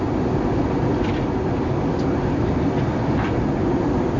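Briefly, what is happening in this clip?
Steady in-flight cabin noise of an Airbus A320, heard inside the cabin by the engine: an even rush of jet engine and airflow noise that does not change.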